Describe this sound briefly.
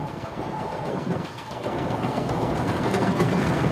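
London Underground train pulling out of the platform, its wheels rumbling and clattering on the rails in the tunnel.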